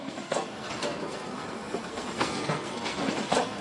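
A train running on rails: a steady rumble with irregular clacks of the wheels, starting just after a brief dip at the beginning.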